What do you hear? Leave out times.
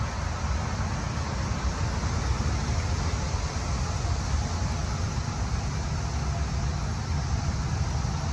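Steady drone of interstate highway traffic, strongest at the low end and unchanging throughout.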